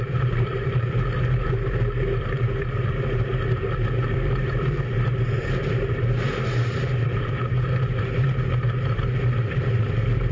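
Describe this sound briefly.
Dirt-track race car engine running hard at racing speed, heard loud from inside the cockpit.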